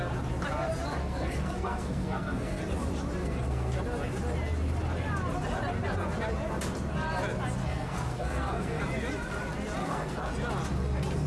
graz iv. - markt am lendplatz
markt am lendplatz